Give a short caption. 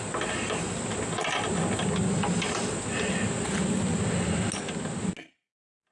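Scattered clicks, taps and small metal rattles of hands working on a lawn mower's engine parts, with no engine running, over a steady background hiss and a thin high steady tone.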